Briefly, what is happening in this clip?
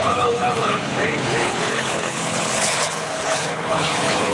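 A field of enduro race cars, old street sedans, lapping a paved oval. Several engines run at once, rising and falling in pitch as the cars pass.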